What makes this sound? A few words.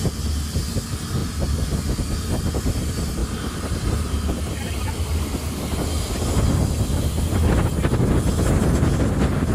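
boat engine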